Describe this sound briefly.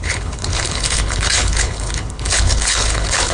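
Trading-card pack wrapper being torn open and crinkled, with cards rustling as they are handled.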